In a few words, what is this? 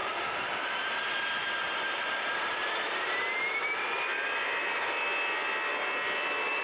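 jet engine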